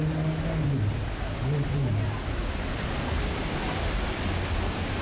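Busy street ambience: a steady wash of crowd and traffic noise, with a man's voice calling out twice in the first two and a half seconds.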